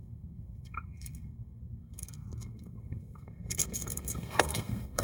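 Small plastic toy pieces and packaging being handled: light clicks at first, then a busier run of clicking and rattling about three and a half seconds in, close to the microphone. A steady low hum of the car sits underneath.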